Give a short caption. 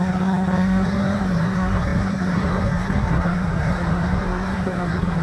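Electric motors and propellers of a multicopter, heard up close from a camera on its own frame, running steadily as a hum with a whine whose pitch drifts up and down with the throttle.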